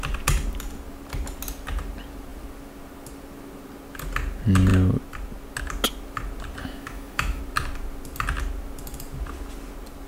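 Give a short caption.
Typing on a computer keyboard: two runs of quick keystrokes with a short lull between them, over a faint steady hum.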